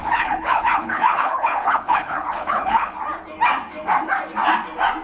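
A dog barking in quick, repeated yaps, several a second, without pause.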